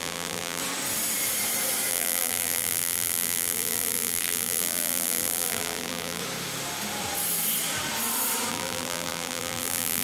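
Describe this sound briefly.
Steady noise of running machinery, a continuous mechanical hum with a strong high hiss.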